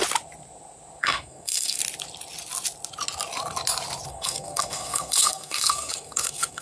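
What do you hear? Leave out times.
Glitter slime being handled and stretched: runs of sticky, crackling clicks and pops.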